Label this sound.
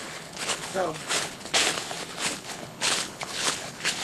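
footsteps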